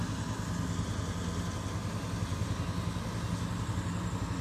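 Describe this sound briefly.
Kubota combine harvester's diesel engine running steadily as it harvests rice: a continuous low drone with a faint high whine over it.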